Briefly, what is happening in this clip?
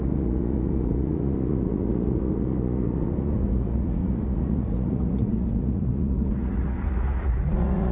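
BMW M performance car engine driving past and accelerating.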